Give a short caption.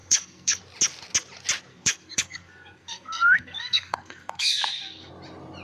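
Albino Indian ringneck parakeet calling: three loud, short screeches that sweep upward in pitch, with a quick run of sharp clicks between the first two and a harsh squawk shortly before the last.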